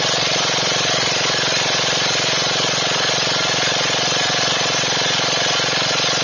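Greaves MK12 single-cylinder petrol engine running steadily at a fast, even beat, loud and close, just rebuilt with new piston rings and running well.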